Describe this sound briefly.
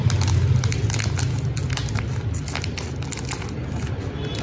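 Scissors cutting through a plastic biscuit wrapper.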